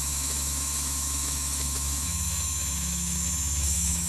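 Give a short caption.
Small DC hobby motor driving a miniature water pump, running steadily with a hum and a high whine.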